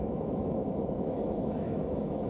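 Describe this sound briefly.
Hand hammer striking the top end of a hot steel bar held upright in tongs on a thick steel plate, upsetting the bar to thicken it.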